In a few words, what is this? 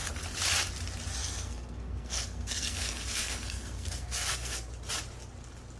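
footsteps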